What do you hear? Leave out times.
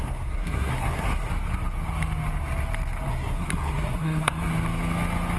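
1985 Porsche 911's air-cooled flat-six running hard at racing speed, its pitch climbing slowly through each gear and falling back at the shifts.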